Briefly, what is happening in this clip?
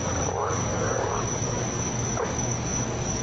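A chorus of frogs calling.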